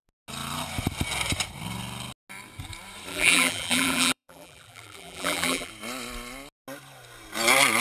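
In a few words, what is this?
race truck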